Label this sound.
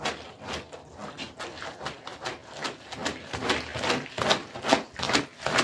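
squeegee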